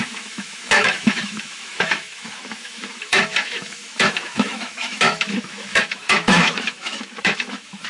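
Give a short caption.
Long metal ladle stirring chopped buffalo meat in a large aluminium pot, knocking and scraping against the pot's sides at irregular intervals, with the meat sizzling in the hot pot.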